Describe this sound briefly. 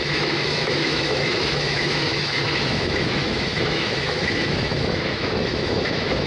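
Narrow-gauge (2 ft 6 in) steam train running steadily along the track, with continuous wheel-on-rail clatter and running noise.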